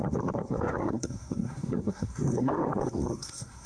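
Storm wind buffeting the microphone in gusts, a rumbling roar that swells and drops.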